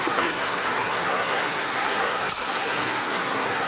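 A steady, loud hiss-like noise, with one sharp click about two and a half seconds in.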